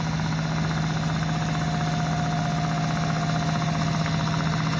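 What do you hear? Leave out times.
Boat engine running at a steady speed, a constant low drone.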